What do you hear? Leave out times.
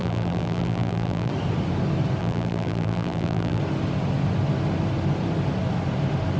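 A few clicks.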